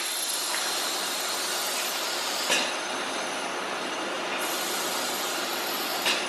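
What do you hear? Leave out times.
Compressed air hissing steadily through a hand-held electrostatic powder coating gun as it sprays powder onto hanging metal parts.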